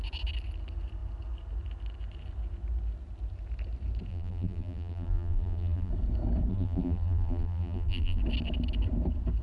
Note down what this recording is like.
recorded some big structure with contact mics and there were ants walking everywhere...and they...scream